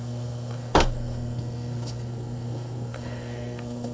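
A single sharp knock about a second in, over a steady low hum, with a few faint clicks afterwards.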